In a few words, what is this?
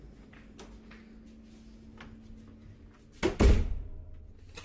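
door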